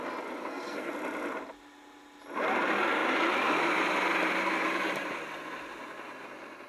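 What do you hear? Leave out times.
Brushed 540-size 27-turn electric motor and gear drivetrain of a 1:10 scale RC crawler whining under throttle on a dirt trail.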